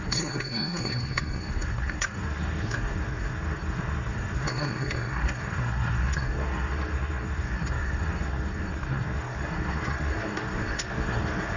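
Metal hand tools clinking now and then, with two brief metallic rings, over a steady low rumble of road traffic.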